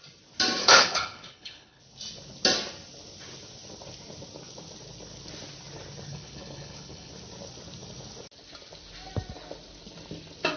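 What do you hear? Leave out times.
Aluminium pressure cooker and its lid clanking.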